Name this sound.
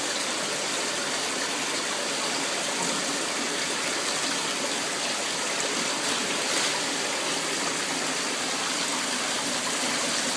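running water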